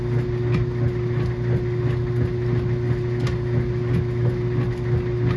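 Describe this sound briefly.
KitchenAid washing machine running a small load of towels on its low-low speed setting: a steady motor hum with a constant whine and a few faint clicks.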